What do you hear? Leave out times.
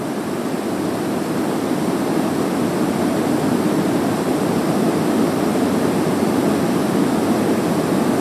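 Steady hiss of room tone.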